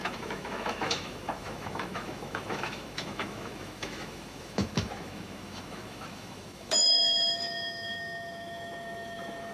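A brass hotel reception desk bell struck once, about six and a half seconds in, ringing out with a clear bright tone that fades slowly over several seconds. Before it come footsteps and two knocks.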